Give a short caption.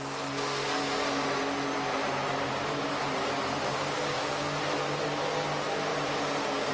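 White hot farm pulling tractor's turbocharged diesel engine running flat out under load as it drags the sled.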